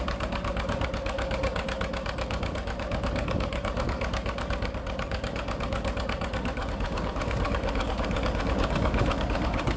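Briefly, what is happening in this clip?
1949 John Deere A tractor's two-cylinder gas engine running steadily, with a rapid, even beat.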